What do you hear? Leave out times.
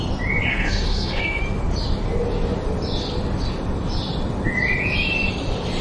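Small birds chirping continuously.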